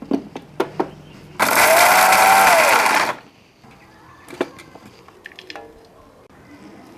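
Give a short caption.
Roasted almonds, cashews and cardamom are tipped into a steel mixer-grinder jar and clatter in several small falls.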